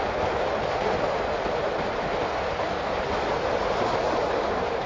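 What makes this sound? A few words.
motorcycle wind noise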